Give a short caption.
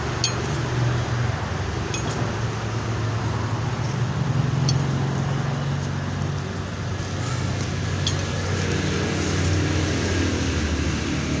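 Hands scratching and loosening dry potting soil in a fabric grow bag, with a steady low hum underneath and a few light ticks.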